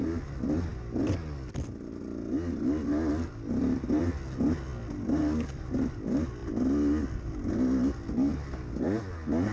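A 2013 KTM 200 XC-W's two-stroke single-cylinder engine revving up and dropping back over and over under short throttle bursts as the bike is ridden over rough ground. From about three and a half seconds in, the bursts come about twice a second.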